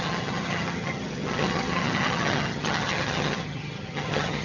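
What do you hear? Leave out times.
John Deere ride-on lawn mower engine running steadily as the mower drives along a paved driveway. It gets louder and noisier.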